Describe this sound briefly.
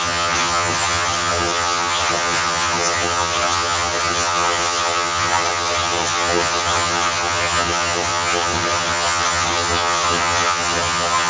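Water flowing and trickling along a concrete farm irrigation channel: a steady, even rush that holds at the same level throughout.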